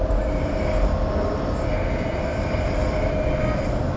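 Steady mechanical drone with a constant whining tone running underneath, with no hammer strikes.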